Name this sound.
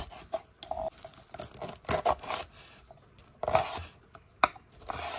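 knife chopping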